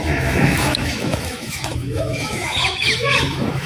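Farmyard background: a faint murmur of distant voices, a sharp click about a second in, and a cluster of short high chirps near the end.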